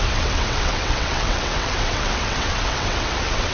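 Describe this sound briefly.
River water rushing steadily over a small rocky cascade, an even, unbroken rush.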